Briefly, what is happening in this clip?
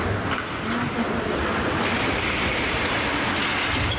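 Ice hockey rink noise: a steady rumble with repeated scraping and knocking from skates, sticks and puck on the ice.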